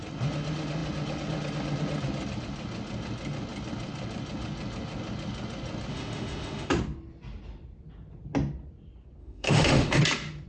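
Juki sewing machine running steadily with a fast, even stitching rhythm as it topstitches through the fabric layers, then stopping about six and a half seconds in. A few short knocks follow, and a louder cluster of clattering knocks comes about nine and a half seconds in.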